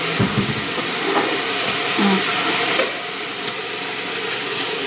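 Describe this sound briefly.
Wooden chopsticks tapping and scraping against ceramic bowls in irregular light clicks while pork rolls are turned in flour and panko.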